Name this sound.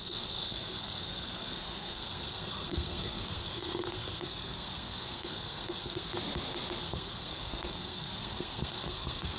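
insects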